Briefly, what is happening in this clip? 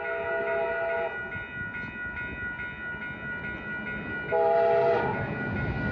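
A railroad grade-crossing bell rings steadily while an approaching Siemens Charger SC-44 locomotive sounds its horn in the crossing pattern: two long blasts, a short one and a long one, each louder than the last.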